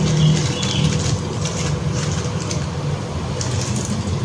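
Knife slicing napa cabbage leaves on a plastic cutting board: a few soft, crisp cuts, over a low steady hum.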